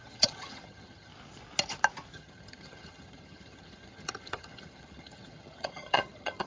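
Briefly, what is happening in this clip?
A ladle clinks and knocks against a ceramic pot while stirring hard-shelled June beetles, in scattered single clicks.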